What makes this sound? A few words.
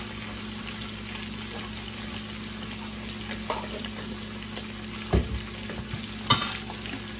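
frying food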